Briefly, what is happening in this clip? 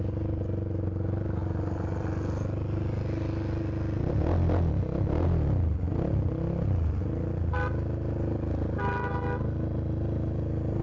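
Motorcycle engine running under way.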